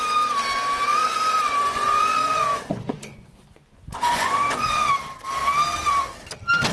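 Winch motor whining under load as it hoists an elk carcass on a chain, its pitch wavering; it stops about two and a half seconds in and starts again about a second later, and a few sharp clicks follow near the end.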